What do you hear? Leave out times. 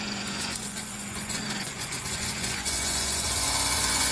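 Stepper motors of a home-built CNC pen plotter, salvaged from an old printer, driving the pen carriage as it draws.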